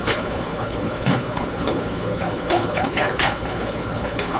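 Hands working the controls and housing of a 105cc chainsaw: a series of short clicks and knocks, one louder knock with a thud about a second in, over a steady low hum.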